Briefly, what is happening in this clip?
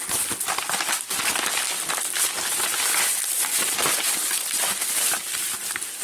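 Plastic mailing bag and bubble wrap crinkling and rustling in irregular handfuls as a parcel is pulled open and unwrapped by hand, with a few sharper crackles and knocks.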